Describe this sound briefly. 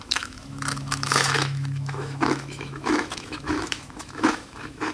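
Close-up crunching and chewing of a crisp folded waffle shell filled with fresh raspberries and cream.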